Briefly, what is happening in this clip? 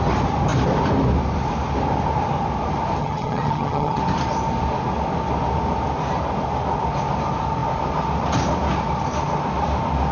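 Kawasaki C151 metro train running at speed, heard from inside the passenger car: steady rolling noise with a constant high whine.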